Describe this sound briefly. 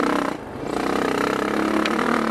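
Honda CRF450X's single-cylinder four-stroke engine running as the dirt bike is ridden along a trail, its pitch rising and falling with the throttle.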